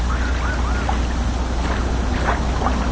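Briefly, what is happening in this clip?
Lakeshore ambience: a steady low rumble of wind on the microphone over a soft wash of rippling water.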